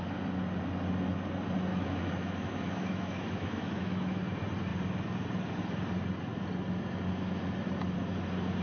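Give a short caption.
Kubota DC70 Plus diesel combine harvester running steadily while it cuts and threshes rice: a constant engine drone under the noise of the cutting and threshing works.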